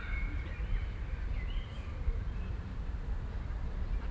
cologne, stadtgarten, mittlere wiese, unter baum
stadtgarten park - mittlere wiese - unter kleinerem baum - baum art: berg ahorn - nachmittags
projekt klang raum garten - soundmap stadtgarten